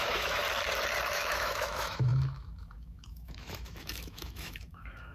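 Crisp crinkling and rustling of a paper food wrapper being handled for about two seconds, ending in a single dull thump on the table; fainter handling sounds follow.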